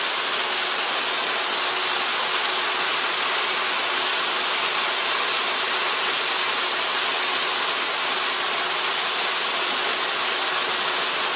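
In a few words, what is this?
combine harvester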